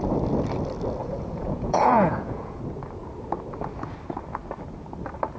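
Wind and water noise on the microphone, a single loud cough from a man about one and a half seconds in, then a scatter of small sharp clicks and taps as the caught fish and tackle are handled in the inflatable boat.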